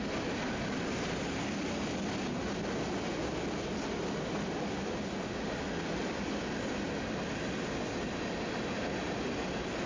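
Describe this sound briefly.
Empty coal cars of a freight train rolling past: a steady rumble of steel wheels on rail.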